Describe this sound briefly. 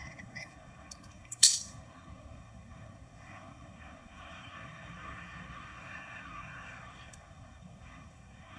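Flintknapping percussion: a hand-held percussor striking the edge of a stone piece being thinned from a nodule.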